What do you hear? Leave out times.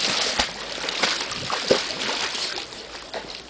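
Water splashing and sloshing as a dog jumps into a backyard pool and paddles around.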